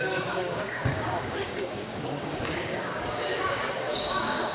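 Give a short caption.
Basketball being bounced on a hardwood gym floor by a player at the free-throw line before the shot, over steady crowd chatter.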